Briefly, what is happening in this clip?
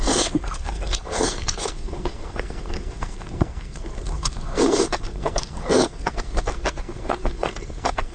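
Close-miked eating: wet chewing and mouth smacks of someone eating soft rice with scrambled egg and tomato. There are many small clicks and a number of louder, sharper smacks, and now and then chopsticks scrape against a bowl.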